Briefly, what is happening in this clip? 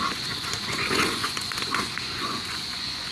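Dogs play-wrestling.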